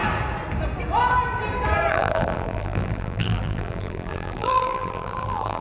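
Basketball dribbled on a hardwood gym floor, with sneakers squeaking and players' voices calling out in the large gym.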